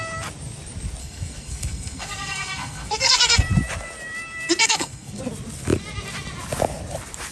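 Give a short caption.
Goat kids bleating again and again, a dozen or so wavering calls from several animals, some overlapping, with a few knocks in between.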